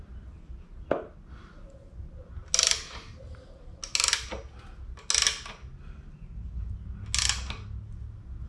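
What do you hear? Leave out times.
Ratchet wrench worked in short strokes.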